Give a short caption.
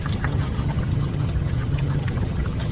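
Several puppies eating together, lapping and chewing wet food with many quick, irregular smacking clicks over a low steady rumble.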